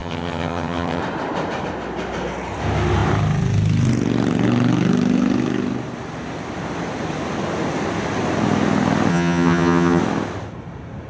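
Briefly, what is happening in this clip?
Visp–Zermatt HG 2/3 No. 6 steam locomotive running with its train: rail clatter and steam.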